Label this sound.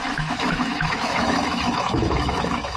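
water pouring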